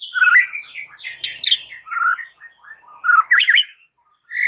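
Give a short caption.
White-rumped shama (murai batu) singing: a rapid string of varied whistled, chattering and squawking phrases, each broken off by short pauses.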